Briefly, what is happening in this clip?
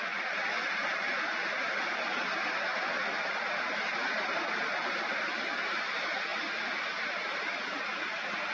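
Ocean surf washing onto a beach.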